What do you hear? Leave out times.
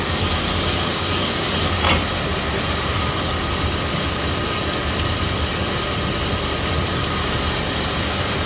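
Piston pin hone running steadily, its motor and spinning honing mandrel humming as a piston's pin bore is worked on the stone to open up a pin fit that was too tight. A few sharp clicks or knocks break in.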